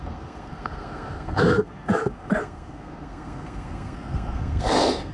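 A man coughing and clearing his throat: three short coughs about one and a half seconds in, then another cough and a throat-clear near the end.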